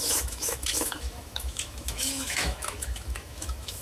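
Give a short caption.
Metal spoons clinking and scraping against a large metal tray of soupy bamboo-shoot curry as several people eat, in many short irregular clicks.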